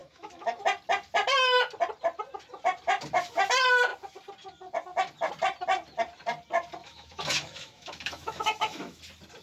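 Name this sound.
chicken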